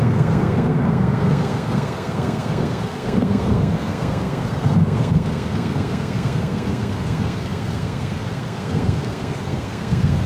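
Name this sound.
thunder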